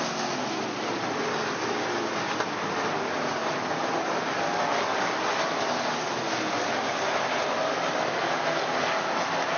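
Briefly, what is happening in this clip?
Several dirt-track modified race cars' engines running at racing speed, heard together as a dense, steady drone whose overlapping pitches keep rising and falling as the cars go through the turns.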